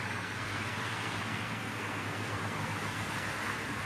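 Steady road-traffic noise with a low engine hum.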